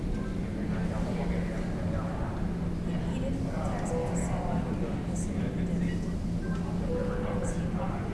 MSP Airport Terminal 2 - Terminal 2 Gate H12
The sounds of Gate H12 in Terminal 2 at the Minneapolis St Paul International Airport